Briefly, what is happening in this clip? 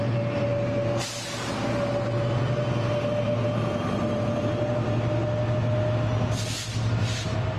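Metrolink commuter train's diesel locomotive running steadily as the train moves through the station, with a steady hum and a thin whine that rises slightly in pitch.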